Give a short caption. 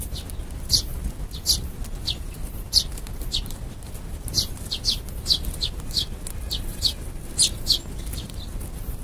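Sparrows chirping: a steady scatter of short, high chirps.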